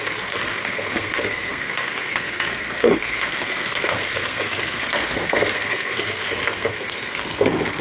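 Shrimp sizzling in hot oil in a wok on high heat, with scattered pops and the clicks and scrapes of a metal utensil turning them.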